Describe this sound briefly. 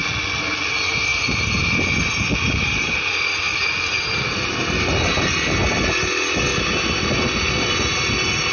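Electric circular saw running at full speed and cutting a straight line through a wooden board.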